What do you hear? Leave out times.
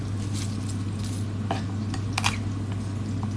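Garlic cloves being peeled and trimmed with a small knife on a wooden cutting board: scattered papery crackles and sharp clicks.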